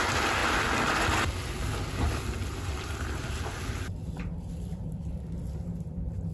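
Daikon radish steaks sizzling in a seasoning sauce in a nonstick frying pan. The sizzle drops sharply about a second in, and stops about three and a half seconds in.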